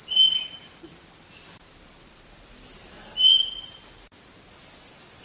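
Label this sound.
chinchilla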